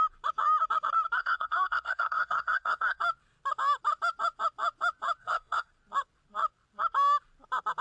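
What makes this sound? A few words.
goose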